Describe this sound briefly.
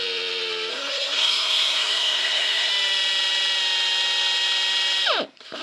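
Air drill boring an undersized pilot hole into an air-cooled Porsche 911 cylinder head.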